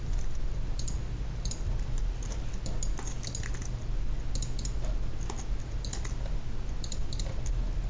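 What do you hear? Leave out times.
Computer keyboard keys and mouse buttons clicking in scattered, irregular strokes, over a low steady hum.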